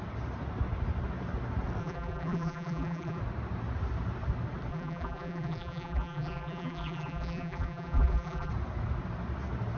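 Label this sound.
background noise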